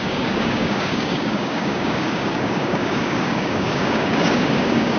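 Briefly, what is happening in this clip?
Rough inlet water and boat wakes splashing and churning, with steady wind noise on the microphone.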